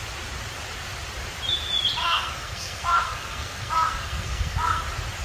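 A crow cawing five times, about a second apart, starting about two seconds in, with a brief high bird note just before the first caw.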